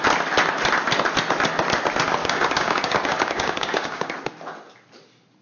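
A roomful of people applauding: dense, fast clapping that dies away about four seconds in, followed by a few last scattered claps.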